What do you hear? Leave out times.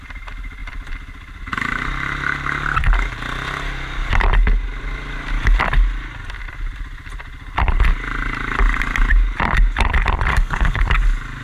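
Quad bike (ATV) engine running during a ride, with many sharp knocks and rattles over it.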